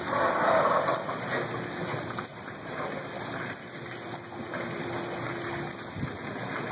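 Water washing and splashing at the foot of a boat ramp, stirred up as a boat is hauled out on its trailer. It is loudest for the first second or so, then settles to a steady wash.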